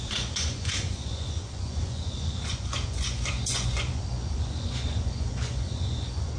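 1985 Hunter Original ceiling fan's oil-bath motor running with a steady low hum, with a few scattered sharp clicks on top.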